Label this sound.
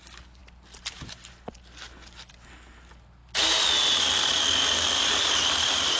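chainsaw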